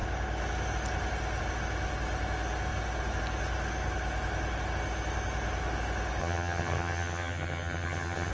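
Diesel engine of a boom truck crane running at a steady speed, with a constant whine above the low engine note.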